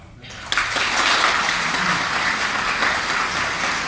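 Audience applauding, starting suddenly just under a second in and then holding steady.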